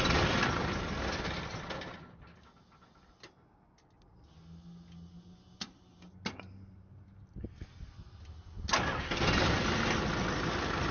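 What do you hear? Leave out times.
Caterpillar/Perkins 3054C four-cylinder diesel engine being cold-started after long standing: a short burst of cranking that does not catch.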